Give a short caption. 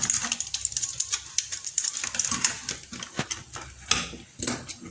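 Plastic clicks and taps of a modular electrical switch being handled and pressed into its place on a switch board.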